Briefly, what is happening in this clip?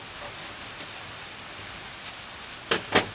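Small metal clicks and clinks of a Honda XR500 carburetor and its parts being handled and taken apart on a metal workbench, over a steady hiss. The clicks are scattered.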